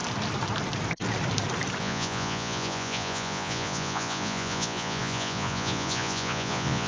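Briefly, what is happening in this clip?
Steady rain.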